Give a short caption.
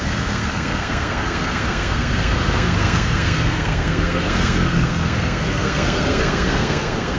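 City street traffic: cars and other motor vehicles running past in a steady rumble.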